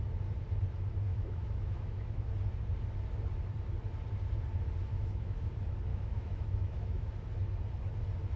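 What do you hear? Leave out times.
Steady low rumble of the expedition cruise ship MV Seaventure under way at slow speed, with a faint steady hum above it.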